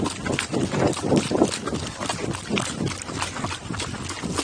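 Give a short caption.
A pack burro walking on a gravel road, its hooves crunching in a quick, steady run of clicks, heard close up from its own pack saddle.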